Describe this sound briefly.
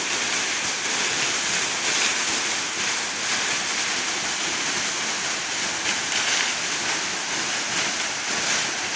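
Waterfall: a steady, hissing rush of water falling onto rocks.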